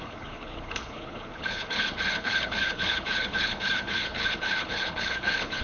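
Manual lathe running with a 10-inch cast iron handwheel spinning in it. About one and a half seconds in, the carbide insert starts cutting the cast crust: an even, rhythmic scraping cut about four to five times a second with a ringing tone from the cast iron. The cut stops near the end with a low thump as the lathe winds down.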